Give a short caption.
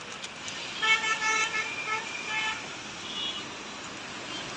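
Steady urban traffic noise with vehicle horns honking over it.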